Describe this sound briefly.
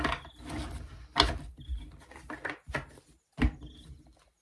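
A deck of tarot cards being shuffled by hand: quick papery slaps and clicks of the cards.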